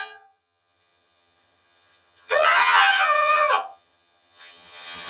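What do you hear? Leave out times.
Two boys screaming in turn.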